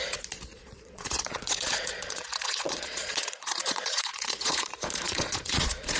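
Wrapper of an Upper Deck hockey card pack being torn open and crinkled, in quick dense crackles starting about a second in, with a dull bump near the end.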